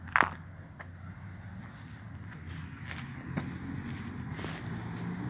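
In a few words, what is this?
vehicle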